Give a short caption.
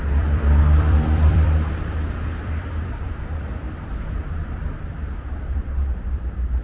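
Street traffic.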